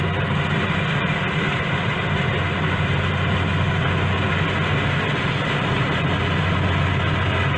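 Corn combine harvester running steadily while it works through standing corn: an even, unbroken engine hum with a strong low note.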